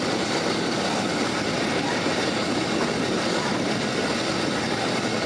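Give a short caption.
Steam-hauled passenger train running along the line, heard from an open carriage window: a steady rush of wheels on rail and passing air with no break or change.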